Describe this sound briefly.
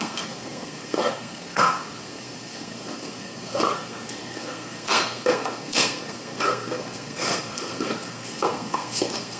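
Irregular sharp slaps and taps of hands striking each other and the chest while signing.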